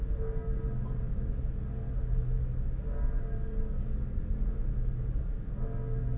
Berlin Bürknerstr., backyard window - backyard ambience /w bells
backyard ambience, churchbells, a few firecrackers
(raspberry Pi Zero + IQaudio Zero + 2x PUI AOM 5024)
Berlin, Germany, 31 December